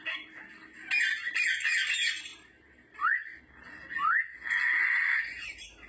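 African grey parrot calling: harsh, noisy calls broken by two short rising whistles about a second apart, midway through.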